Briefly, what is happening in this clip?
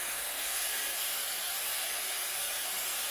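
GA.MA iQ Perfetto hair dryer running its automatic self-cleaning cycle, with the motor reversed to blow dust out through the back and the rear filter off. It starts with a rising whine as it spins up.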